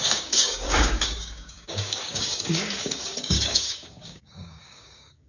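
Pugs snuffling and their claws clicking on a wooden floor, a ragged run of noisy sniffs and ticks that fades out near the end.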